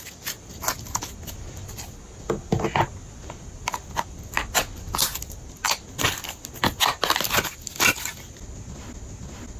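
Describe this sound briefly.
Glossy slime squeezed and kneaded by hand, giving wet clicks, crackles and pops from trapped air. They come in irregular clusters with short pauses between.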